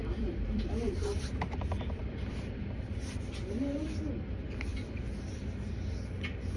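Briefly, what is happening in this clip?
Raw corn starch being chewed.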